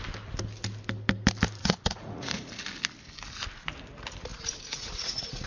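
A stick tapping and scraping against a crumbling, painted plaster wall: a quick run of sharp taps for about two seconds, a short scrape, then scattered lighter taps.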